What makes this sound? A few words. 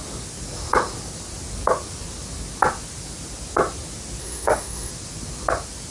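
clock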